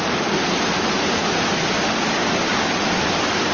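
Steady, even rushing noise of an indoor swimming-pool hall, like running water, with no distinct strokes or splashes standing out.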